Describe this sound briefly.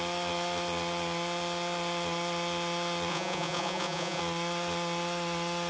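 Neo-Tec two-stroke chainsaw, a Husqvarna 395 clone, running at full throttle while cutting through a log, its pitch dipping again and again as the chain loads up in the wood.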